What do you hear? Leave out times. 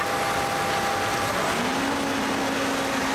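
John Deere tractor engine running steadily while its grain cart's auger unloads shelled corn into a semi trailer.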